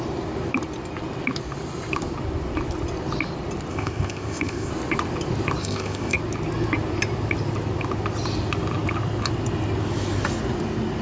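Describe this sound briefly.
Hand siphon pump drawing power steering fluid up out of the reservoir.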